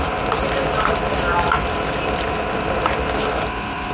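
Tap water running steadily into a sink during hand dishwashing, with a few light clinks of dishes and cups about half a second, one second and nearly two seconds in.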